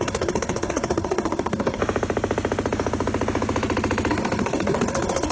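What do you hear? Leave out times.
Pneumatic jackhammer breaking up a concrete driveway slab: a rapid, even hammering that runs without a break.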